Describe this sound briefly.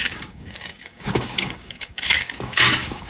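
Zipper on a fabric pencil pouch being pulled open and shut in several separate strokes.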